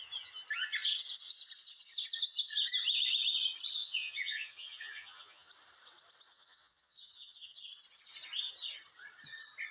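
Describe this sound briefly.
Birdsong: several small birds chirping and twittering in quick, high phrases.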